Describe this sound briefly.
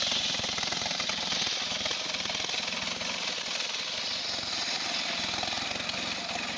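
Home-built circular sawmill's spinning blade ripping a sengon (albasia) log into square timbers.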